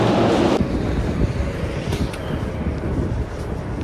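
Steady outdoor background hiss that cuts off abruptly under a second in, giving way to a quieter, low street rumble.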